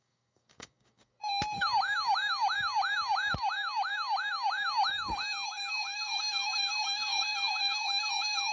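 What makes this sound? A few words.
weather radio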